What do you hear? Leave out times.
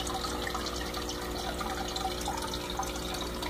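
Aquarium filter running: steady trickling and bubbling of water with a constant low pump hum underneath.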